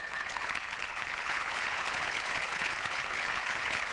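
Audience applauding, starting over the last held note of a tune. The clapping stops abruptly near the end.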